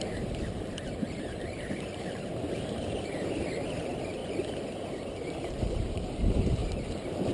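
Wind rumbling on the microphone over surf washing against jetty rocks, with a louder surge about six seconds in.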